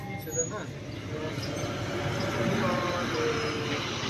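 A road vehicle passing, its engine and road noise swelling to a peak about three seconds in and then easing.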